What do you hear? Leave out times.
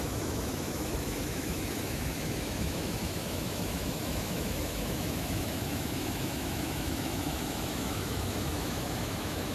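Steady, loud rush of a waterfall's strong flow pouring over wide rock ledges in white-water cascades.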